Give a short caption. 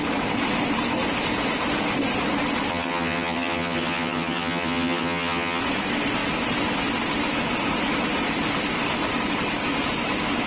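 Band sawmill machinery running steadily, an even hiss and hum that stays the same throughout without rising or falling.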